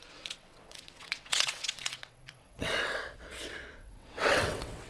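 Bedclothes rustling with small clicks, then two breathy swells about three and four and a half seconds in: a couple's heavy breathing in a love scene.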